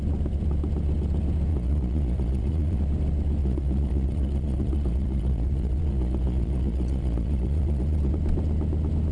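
North American AT-6D's Pratt & Whitney R-1340 Wasp radial engine running steadily at low taxiing power, a deep even drone heard from the cockpit, with one brief tick near the end.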